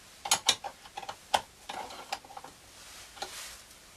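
Light metallic clicks and taps from a hex driver and small suspension parts being handled on an RC car's front end while camber shims are fitted: about half a dozen sharp ticks in the first two and a half seconds, then a soft rustle.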